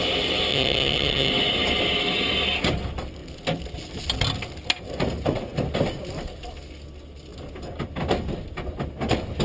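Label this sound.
steam locomotive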